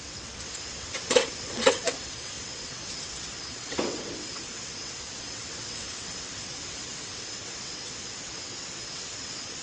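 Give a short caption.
Steady high-pitched chirring of night insects such as crickets.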